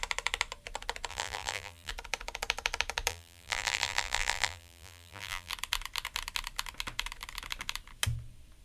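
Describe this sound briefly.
Typing on a Royal Kludge RKG68 mechanical keyboard with KTT Red Wine linear switches and Aifei WoB keycaps: fast runs of keystroke clacks in bursts, with short pauses between them.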